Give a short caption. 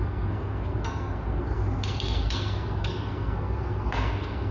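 Scattered small clicks and scrapes of a hand tool turning a screw to fix a scooter's front fender.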